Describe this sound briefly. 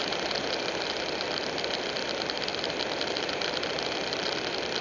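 Buell 1125R's V-twin engine running at a steady cruise, with wind and road noise rushing over a bike-mounted camera. The level stays even throughout, with no gear changes or revving.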